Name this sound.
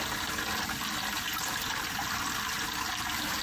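aquarium water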